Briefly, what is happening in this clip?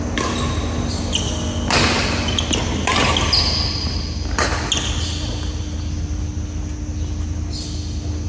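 Badminton rally.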